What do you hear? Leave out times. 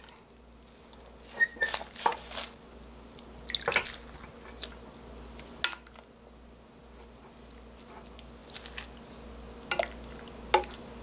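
Wooden spoon knocking and scraping in a stainless steel pot as boiled amaranth greens are scooped out into a glass bowl of cold water, with wet splashes and drips between scattered clicks.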